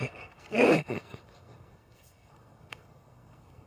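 A man's short, loud, breathy vocal burst, with his hand held over his mouth, about a second in, with a smaller one just after; then faint background and a single small click near three seconds.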